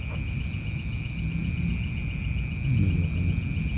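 Night chorus of crickets and other insects: a steady high trilling with a fast, even pulse.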